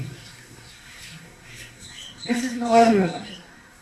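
Small birds chirping in the background, with a man's voice trailing off at the start and one drawn-out vocal sound about two and a half seconds in.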